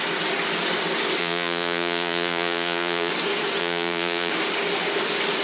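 Shower running, its spray splashing steadily into a bathtub of water.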